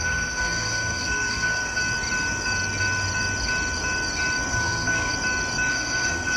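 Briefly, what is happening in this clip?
A Metra commuter train approaching from a distance, heard as a faint low rumble. Over it, the louder and more prominent sound is steady high-pitched trilling: a fast pulsing hiss and several held tones.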